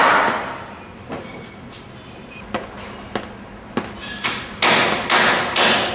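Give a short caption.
Hammer blows on metal in irregular runs of sharp strikes, each ringing on briefly.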